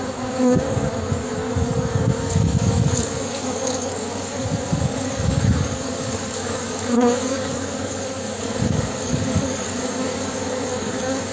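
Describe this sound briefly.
Bee buzzing in a steady drone.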